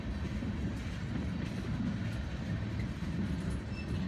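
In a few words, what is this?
freight train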